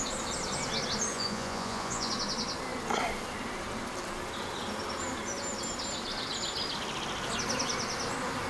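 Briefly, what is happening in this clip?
Honeybees buzzing steadily over an open nuc hive as a frame is worked out with a hive tool.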